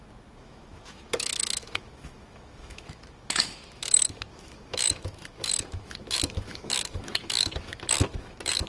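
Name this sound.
ratchet wrench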